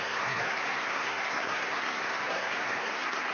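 A large audience applauding at a steady, sustained level.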